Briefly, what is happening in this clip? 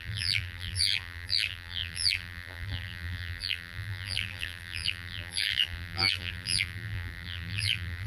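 24-day-old Bangkok gamefowl chicks peeping over and over.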